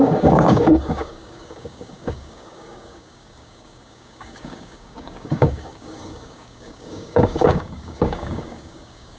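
A few short knocks and thumps as a heavy electric motor is handled and set down onto a bathroom scale. The loudest come in a quick cluster about three-quarters of the way through.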